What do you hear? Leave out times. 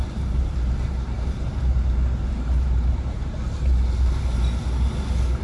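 Wind buffeting the microphone: a low, uneven rumble that swells and dips in gusts, with a faint hiss above it.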